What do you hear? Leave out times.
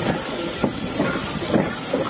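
Steam locomotive hauling a passenger carriage at low speed, heard from the carriage: a steady hiss of steam with irregular knocks and clatter from the wheels over rail joints and points.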